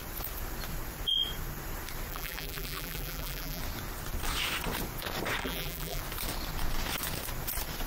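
A quiet room with faint rustles and clicks of a hardcover picture book being handled as a page is turned; the loudest rustle comes near the end. There is also a brief high squeak about one and a half seconds in.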